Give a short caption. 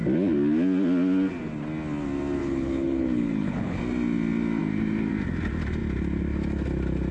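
A 250 motocross bike's engine revving hard and backing off again and again as it is ridden round a dirt track.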